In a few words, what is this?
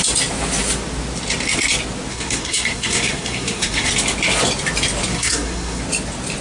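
handling noise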